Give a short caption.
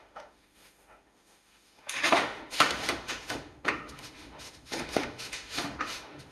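Clutch parts being handled on an engine flywheel: irregular metal clinks, rubbing and scraping as a clutch alignment tool is worked into the clutch disc's hub.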